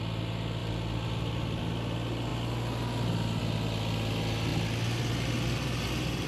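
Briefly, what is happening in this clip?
Diesel farm tractor engines running steadily as tractors pull loaded trailers through shallow floodwater, with water churning around the wheels.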